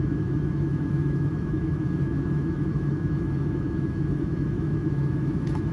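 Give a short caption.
Boeing 757-200 cabin noise in flight: a loud, steady drone of the engines and airflow, with a thin steady whine above it.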